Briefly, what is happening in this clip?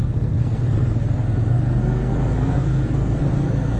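ATV engine running at trail speed, its note rising and falling with the throttle.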